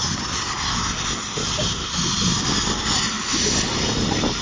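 Air ambulance helicopter running on the ground before take-off: a steady high turbine whine over the rumble of the engines and rotor.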